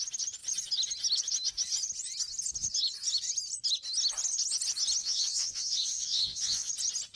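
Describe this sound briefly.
Sunbird lure recording: rapid, high-pitched chirping and twittering that runs on without a break, the kind of call played to draw sunbirds in.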